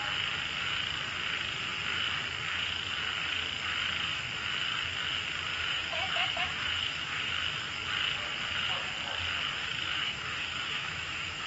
茅埔坑溼地, 南投縣埔里鎮桃米里 - Frogs chirping
Frogs chirping, Insects sounds, Wetland
Zoom H2n MS+ XY